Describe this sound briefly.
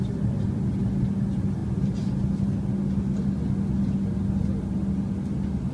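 Cabin noise of a Shinkansen bullet train running into a station: a steady low rumble with a steady hum.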